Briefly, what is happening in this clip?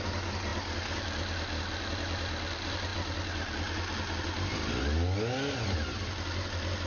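Honda CB-1's 400cc inline-four engine idling steadily.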